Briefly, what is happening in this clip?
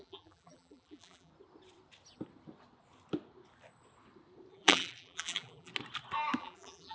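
Beef cubes sizzling as they are stirred in a large cast-iron pan.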